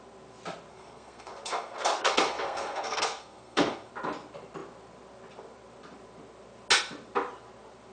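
Kitchen handling of a tuna can: a quick clatter of rattling clicks for about two seconds, then a few separate sharp clicks, the loudest about seven seconds in with a second just after it.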